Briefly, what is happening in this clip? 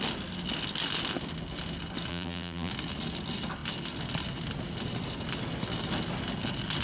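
Wire shopping cart rolling across a hard store floor, rattling steadily, with footsteps and scattered sharper knocks.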